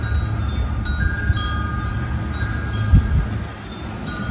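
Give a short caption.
Tubular wind chime ringing in gusty wind, its tubes sounding in repeated clusters of clear, sustained notes.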